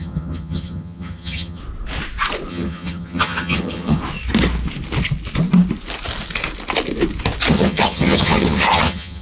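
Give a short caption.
Clear plastic stretch wrap pulled off its roll and wound around a bicycle handlebar grip and brake lever, crackling and squeaking with a few sharp knocks.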